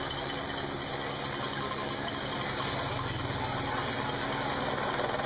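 A race escort motorcycle's engine running as it climbs the road toward the listener, getting a little louder toward the end.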